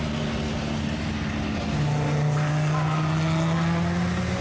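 Audi Sport Quattro S1 E2's turbocharged five-cylinder engine pulling hard under acceleration. It gets louder about two seconds in, and its note climbs steadily in pitch until near the end.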